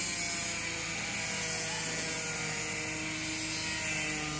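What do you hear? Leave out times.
Angle grinder with an abrasive cut-off disc cutting into metal sheet: a steady, loud grinding hiss over the motor's whine, whose pitch wavers as the disc bites.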